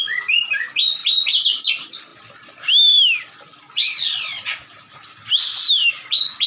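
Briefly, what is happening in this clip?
Oriental magpie-robin singing in a fired-up, aggressive state.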